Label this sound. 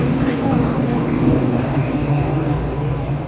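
car engine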